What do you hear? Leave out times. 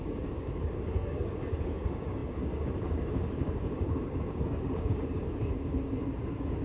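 A long rake of passenger train coaches rolling past, their steel wheels rumbling steadily on the rails.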